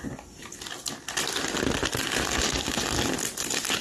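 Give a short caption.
Sheet of thick cellophane gift wrap crinkling and crackling as it is handled and gathered in the hands.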